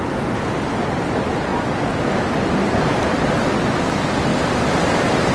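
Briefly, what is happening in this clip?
Steady rushing of wind on the microphone and water washing, with no engine tone standing out.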